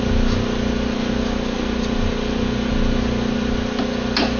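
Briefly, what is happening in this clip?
Steady mechanical hum throughout, with a few sharp metal clicks and clinks from pliers working the exhaust's rubber hangers.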